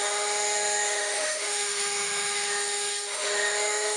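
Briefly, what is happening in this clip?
Methanol-fuelled glow engine of an RC model airplane, held nose-up, revving up to a steady high-pitched full-throttle run.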